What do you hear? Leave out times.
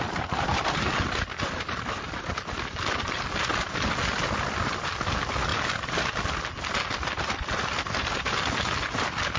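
Wind rushing and buffeting on the microphone of a motorcycle riding at road speed, a steady loud roar of air noise.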